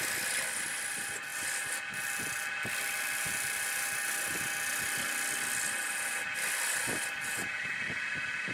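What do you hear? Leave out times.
Wood lathe spinning a large wooden disc blank while a gouge cuts it: a loud, steady cutting hiss over a high motor whine, with scattered short knocks from the tool on the blank.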